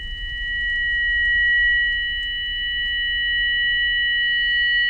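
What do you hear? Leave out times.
A steady high-pitched ringing tone, the film's effect of ringing ears after a blast, over a low muffled rumble that fades away.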